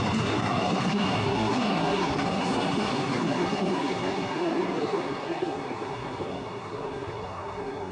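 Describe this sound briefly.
Freight train of tank wagons rolling past over a level crossing, wheels clattering over the rail joints.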